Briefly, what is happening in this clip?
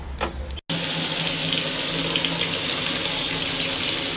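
A stream of tap water pouring into a plastic spin-mop bucket, a steady splashing rush.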